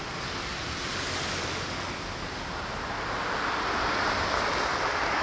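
Road noise of a vehicle's tyres on the street: a steady rushing hiss that slowly grows louder.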